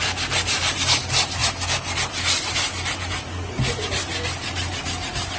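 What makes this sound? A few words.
scrubbing brush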